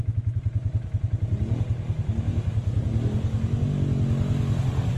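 ATV engine idling close by with a fast, even pulse. From about one and a half seconds in, a second ATV's engine revs up and down underneath it as that machine drives through the mud hole toward it.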